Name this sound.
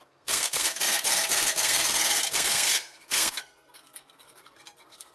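impact wrench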